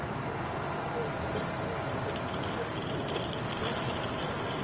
Grand Central - 42 St, New York, NY 10017, USA - Five blocks up Lexington Ave.
Five blocks up Lexington Ave.